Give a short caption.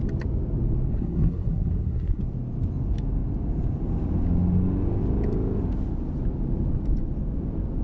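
Interior sound of a BMW 420d being driven: its 2.0-litre four-cylinder turbodiesel and road rumble heard from inside the cabin.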